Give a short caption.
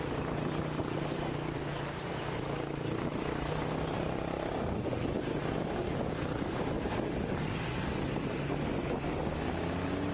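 Motorcycle taxi's engine running while riding in traffic, with wind and road noise rushing over the microphone.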